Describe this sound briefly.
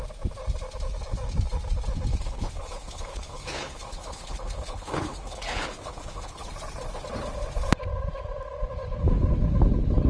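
Miniature 15-inch-gauge Pacific steam locomotive standing in steam, hissing steadily with a faint held tone.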